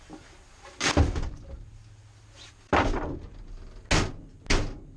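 Knocks and thuds in an empty ply-lined van load bay as things are loaded, then the van's rear doors are swung shut: four sharp bangs in all, the last two about half a second apart.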